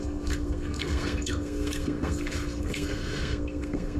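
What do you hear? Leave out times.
A person chewing a mouthful of raw minced-fish laab to taste it: soft, irregular wet mouth clicks and smacks over a faint steady hum.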